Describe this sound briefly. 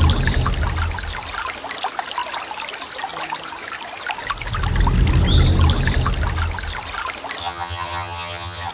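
Looping end-card sound bed.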